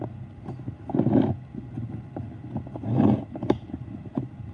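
Light clicks and knocks of a handheld phone camera being moved and handled, over a low steady hum.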